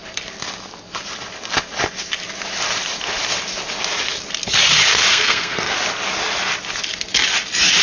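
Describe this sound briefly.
Hands crushing and crumbling chunks of cornstarch into powder.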